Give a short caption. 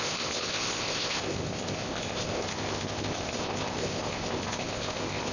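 Hail mixed with rain pelting a wooden deck, railings and roof.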